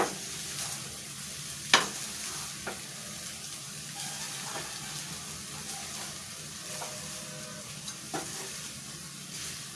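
Spatula stirring and turning egg fried rice in a frying pan over a steady sizzle, with a few sharp knocks of the spatula against the pan, the loudest about one and a half seconds in.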